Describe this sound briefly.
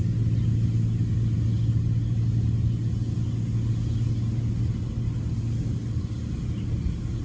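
Steady low mechanical hum, like a large engine or machinery running, that slowly fades over the whole stretch.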